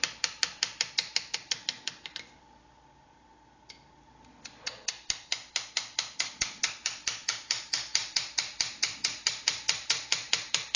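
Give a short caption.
Hammer and chisel hand engraving.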